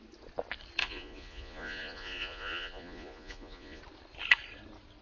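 Close-up eating sounds: wet chewing and lip smacking of someone eating rice and pork by hand, with a few sharp clicks, the loudest about four and a half seconds in.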